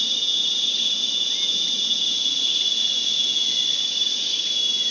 Parque da Cantareira - Núcleo do Engordador - Represa
register of activity